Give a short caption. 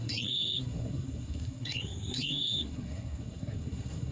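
Caged goldfinches singing: repeated short whistled notes that sweep upward, in quick pairs and runs, mixed with brief buzzing trills.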